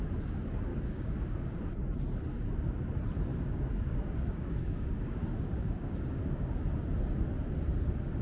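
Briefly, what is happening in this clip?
Steady outdoor city ambience: a constant low rumble with no distinct events, with faint, short high chirps scattered through it.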